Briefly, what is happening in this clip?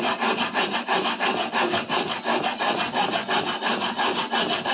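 Small hand saw cutting through a wooden board in quick back-and-forth strokes, in several runs with short pauses.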